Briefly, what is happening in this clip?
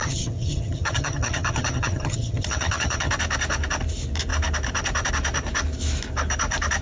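A metal scratcher tool scraping the latex coating off a lottery scratch-off ticket in quick repeated strokes.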